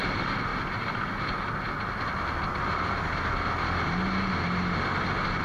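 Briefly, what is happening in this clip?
Yamaha R15's single-cylinder engine running under way, with wind noise on the microphone.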